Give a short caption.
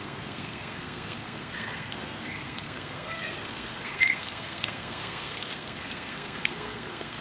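Outdoor forest ambience: a steady background hiss with a few short high chirps and squeaks from small animals.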